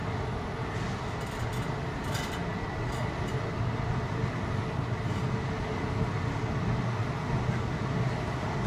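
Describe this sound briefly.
Express train heard from on board as it runs slowly along a station platform: a steady low rumble of the coaches.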